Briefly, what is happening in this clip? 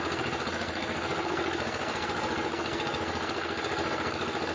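A small boat engine running steadily with a fast, even beat.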